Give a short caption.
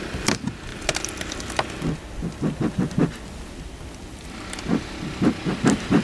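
Scattered clicks, taps and scrapes of a metal hive tool working on a wooden beehive.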